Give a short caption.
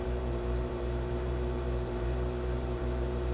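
Kendal 852D+ hot air rework station blowing steadily: a constant whir with several steady tones and a low hum, as hot air is played over a surface-mount chip to melt its lead-free solder.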